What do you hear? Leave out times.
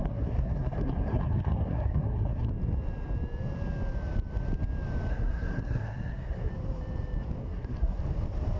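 Wind rushing over the camera's microphone in paraglider flight, a loud steady buffeting, with a faint wavering whistle running over it.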